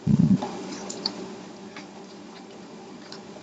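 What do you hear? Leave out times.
Close-up eating sounds of crisp fried fish kabiraji being bitten and chewed.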